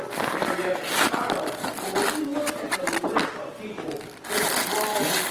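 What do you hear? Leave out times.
Thin clear plastic bag crinkling in irregular crackles as a baseball wrapped in it is pulled from a cloth pouch and handled.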